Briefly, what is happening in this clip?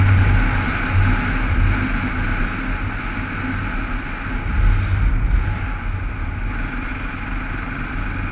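Motorcycle running on a dirt road, heard from a helmet-mounted camera, with wind noise and road rumble over the engine.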